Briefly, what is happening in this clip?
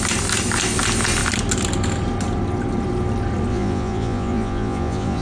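Aerosol spray paint can hissing in repeated bursts as fluorescent yellow paint is sprayed onto a test panel.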